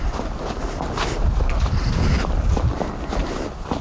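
Paso Fino horse's hooves stepping along a leaf-covered dirt lane: a string of soft, irregular thuds with some leaf rustle.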